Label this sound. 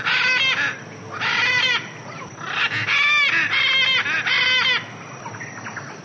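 birds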